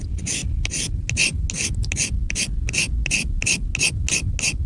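Craft scalpel blade scraping the side of a soft artist's pastel stick, shaving powder into a small plastic tub in quick, even strokes, about four a second.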